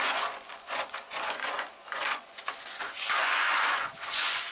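Scraping and rubbing of hand tools (pencil, tape measure, metal tube straightedge) being moved and drawn across a fiberglass sheet: a run of short scratchy rubs, the longest and loudest a little past halfway, with a shorter one just after.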